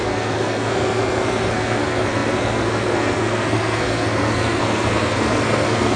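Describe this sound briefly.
Fendt tractor's diesel engine working under steady load as it pulls a tillage implement, a steady even hum that grows gradually louder as the tractor draws near.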